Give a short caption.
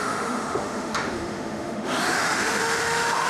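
Jewellery laser welding machine running.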